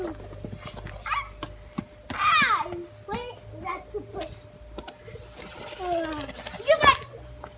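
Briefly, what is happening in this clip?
Young children's voices: scattered chatter and calls.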